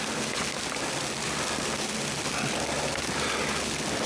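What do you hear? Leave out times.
Footsteps wading through deep fresh snow: soft crunching, with a few brief clicks scattered through it.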